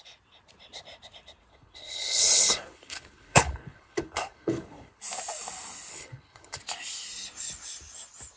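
Toys being handled: three soft hissing rushes, the first about one and a half seconds in, and a few light clicks of plastic dolls and toy pieces knocking together in the middle.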